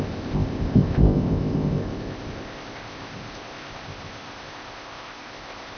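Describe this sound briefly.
Steady rain with a peal of thunder.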